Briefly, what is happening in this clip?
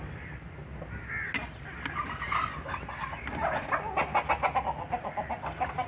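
Chickens clucking on and off, with a few sharp clinks of a steel ladle against an aluminium pot.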